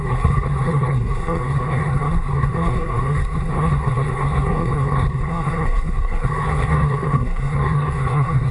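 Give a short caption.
Steady wind and road rush buffeting a handlebar-mounted GoPro on a road bike rolling at speed, with a constant low hum underneath and no break or change.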